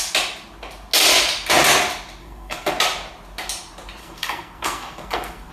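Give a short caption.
Stiletto heel stamping on a plastic toy remote-control handset on a wooden floor.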